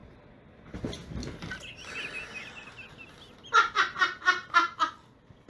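Siberian husky vocalizing: a wavering whine, then a quick run of about six short, sharp yips about three and a half seconds in.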